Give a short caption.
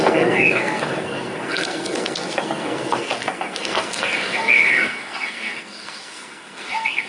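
Kitchen work.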